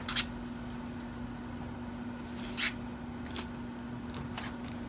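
Husky puppies tugging at a hanging mesh cloth: a few short, scratchy rustles, the loudest two near the start and just before the middle, over a faint steady hum.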